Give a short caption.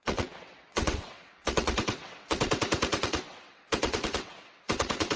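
Belt-fed machine gun firing about ten bursts of automatic fire, most of them short.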